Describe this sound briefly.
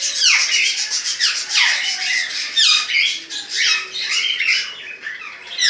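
Chopi blackbirds (graúnas) calling and singing without a break: a dense run of loud, varied whistles and quick sweeping chattering notes.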